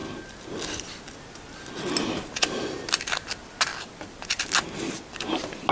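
Pen-style hobby knife scraping and cutting a strip of Styrodur foam in faint scratchy strokes, with a sharp click about five and a half seconds in.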